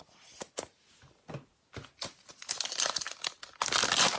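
A few light clicks and taps of trading cards being handled. About two seconds in, a foil trading-card pack is torn open and its wrapper crinkles loudly.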